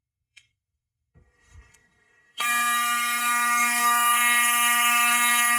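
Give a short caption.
Wheelock 7002 mechanical fire-alarm horn sounding continuously.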